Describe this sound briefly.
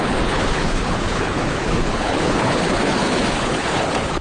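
Ocean surf breaking and washing over a rocky shore, with gusty wind buffeting the microphone.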